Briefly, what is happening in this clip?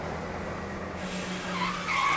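A car driving through city traffic, its engine and road noise humming steadily, with the hum rising in pitch early on as the car picks up speed.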